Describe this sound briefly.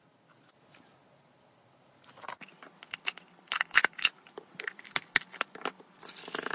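Close-up handling of clip-lock plastic food boxes and plastic treat packaging: sharp clicks and snaps of the plastic lids and latches, with several longer stretches of crinkling and rustling.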